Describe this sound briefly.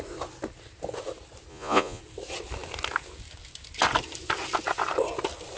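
Handling noise: scattered clicks, taps and the rustle of cloth rubbing against a wooden rail.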